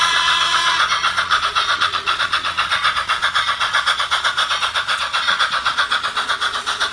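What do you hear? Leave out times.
Model steam locomotive sound from a Soundtraxx Tsunami 2 decoder and megabass speaker: a 2-8-0 Consolidation's exhaust chuffing in rapid, even beats as the engine works its train.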